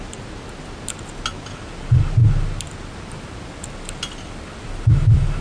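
Crimson rosella feeding from a dish of sunflower seeds: scattered small clicks of seeds and husks being picked up and cracked, with dull low knocks on the feeder, twice in quick pairs.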